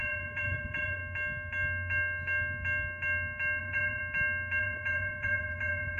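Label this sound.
crossing bell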